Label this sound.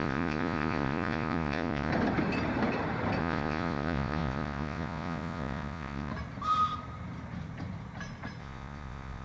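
train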